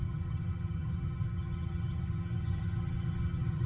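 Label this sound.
freight train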